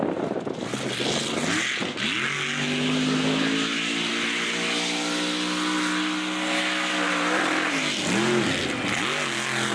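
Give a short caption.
Mega truck engines revving hard as the trucks race a dirt course, the pitch climbing and falling with the throttle.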